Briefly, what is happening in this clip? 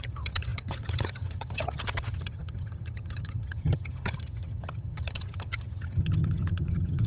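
Scattered light metal clicks and taps of hand tools and small parts being worked at a truck's drive-axle hub studs.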